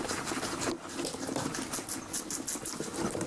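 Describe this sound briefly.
Several guinea pigs chewing lettuce up close: a rapid run of crisp crunching and tearing clicks, with short squeaks now and then.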